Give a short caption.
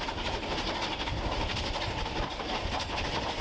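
Bulleid Battle of Britain class three-cylinder steam locomotive 34072 passing at speed with a train of coaches.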